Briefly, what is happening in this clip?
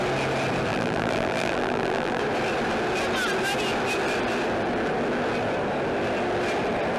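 A pack of dirt-track stock cars racing together, their engines making a loud, steady, dense din with no single car standing out.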